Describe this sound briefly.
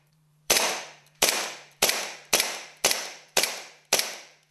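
Kimber Warrior 08 gas blowback airsoft pistol, a clone of the Tokyo Marui Hi-Capa, firing a magazine of BBs shot by shot.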